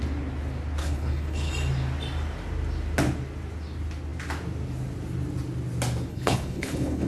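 Cardboard box flaps and packing being pulled open and handled, with several sharp knocks and thumps, the loudest about three seconds in, over a steady low hum.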